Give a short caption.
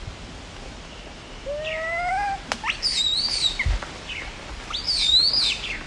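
Baby long-tailed macaque crying in distress: several bouts of shrill squeals that glide up and down in pitch.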